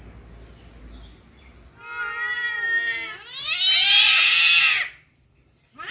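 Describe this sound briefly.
Rival tomcats caterwauling at each other over a female.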